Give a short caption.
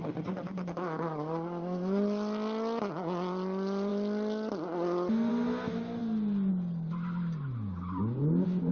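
Rally cars driven flat out on a special stage: engines rev high, with the pitch climbing and falling sharply through gear changes and lifts off the throttle.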